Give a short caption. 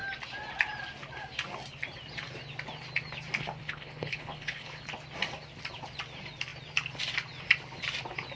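Wild boar-type pigs feeding: a steady run of small crunches, crackles and snuffles as they chew and root among dry corn husks, with frequent short clucks and chirps of farmyard fowl.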